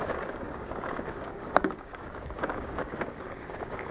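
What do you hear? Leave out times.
Electric bike rolling over a rough dirt track: tyres crunching on the ground, with the bike and its load rattling and knocking irregularly over the bumps.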